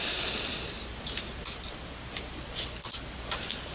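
Computer keyboard and mouse clicks: about eight scattered, sharp clicks as highlighted text is deleted from a search box. A soft hiss at the start fades away within about a second.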